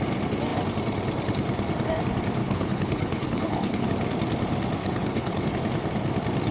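A farm machine's engine running steadily at an even speed, mixed with water rushing across a breached paddy bank.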